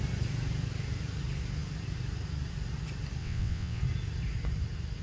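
A steady low rumble of outdoor background noise, with a few faint short high chirps in the middle of the stretch.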